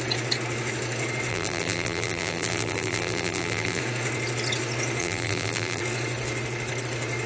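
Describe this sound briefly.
Wood lathe motor running steadily with a long drill bit spinning in its headstock chuck, boring lengthwise into a hand-fed wooden chair spindle.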